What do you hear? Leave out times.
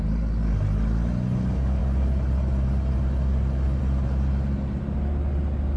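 Sherp ATV's diesel engine running as the vehicle moves off.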